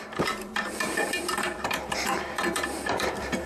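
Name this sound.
wrench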